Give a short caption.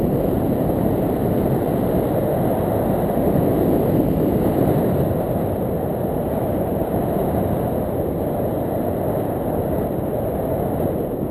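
Steady wind rumble on the microphone of a pole-mounted camera, caused by the airflow of a paraglider in flight.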